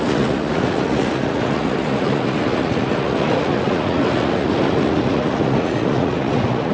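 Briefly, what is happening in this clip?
Freight train of enclosed autorack cars rolling steadily past, a continuous rumble of steel wheels on rail.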